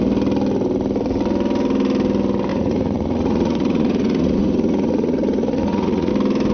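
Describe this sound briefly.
Power hammer running steadily, its flat, polished-face top die rapidly planishing a domed sheet-metal panel as it is fed back and forth. The planishing eases the shape to a gentler radius.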